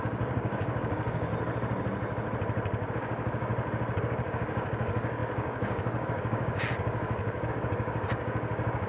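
Motorcycle engine idling steadily with an even pulse. Two short clicks come in the second half.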